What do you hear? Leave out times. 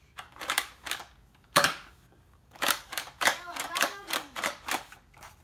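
Sharp plastic clacks and snaps of a foam dart blaster being worked and fired.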